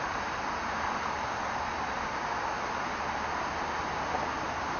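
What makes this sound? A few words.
background noise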